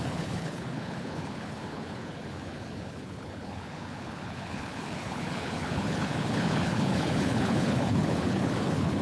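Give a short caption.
Sea waves breaking and washing over rocks, with wind rumbling on the microphone.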